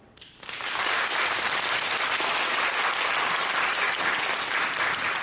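Audience applauding, starting suddenly about half a second in and continuing steadily.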